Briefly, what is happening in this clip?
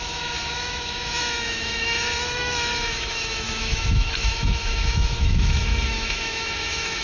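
Quadcopter drone's motors and propellers buzzing steadily in flight.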